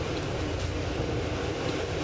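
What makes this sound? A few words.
bus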